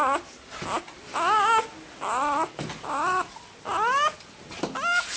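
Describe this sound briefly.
Newborn puppy, only hours old, crying in a string of short, high squeals that rise in pitch, about a dozen of them, while it is picked up and held in a hand.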